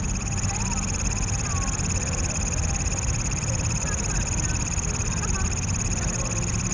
Taipei EXPO Park, Taiwan - Night in the park
Night in the park, Insects, Traffic Sound, People walking in the park
Please turn up the volume a little
Zoom H6, M/S
17 February 2014, 20:13